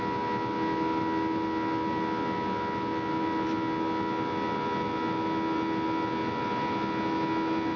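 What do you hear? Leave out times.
Cabin noise of a Boeing 737-800 climbing after take-off: the steady drone of its CFM56-7B turbofan engines, with several steady tones over the rush of air.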